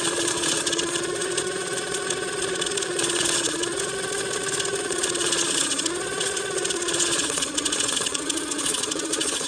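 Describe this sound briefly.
Grundig CB 100/E cassette tape drive fast-winding an opened cassette: a motor whine that wavers up and down in pitch, the wavers coming quicker as it goes.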